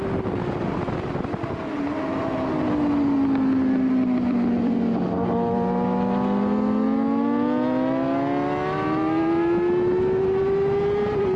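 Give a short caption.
600cc racing motorcycle engine heard on board at high revs under heavy wind rush.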